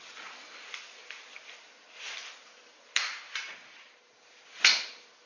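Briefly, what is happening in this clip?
Sharp clicks and knocks of a Kydex knife sheath being handled and clipped onto a trouser pocket, about a dozen at irregular intervals.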